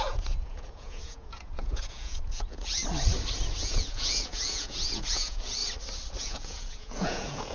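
Rustling and rubbing handling noise close to the microphone, over a steady low rumble of wind on the microphone.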